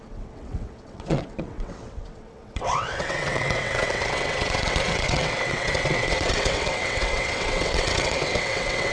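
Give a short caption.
A few soft knocks.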